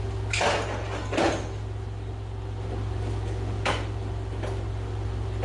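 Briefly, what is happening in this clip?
Scattered clinks and knocks of hand tools and metal parts being handled during suspension work, about six in all.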